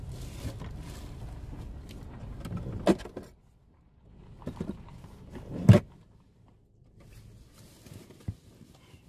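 Low rumble inside a car cabin, then rubbing and knocks from a hand-held camera being handled right at the microphone, with two sharp knocks, the second, about five and a half seconds in, the loudest.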